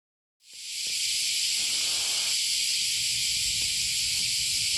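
Steady high hiss of room background noise, fading in from silence just under a second in.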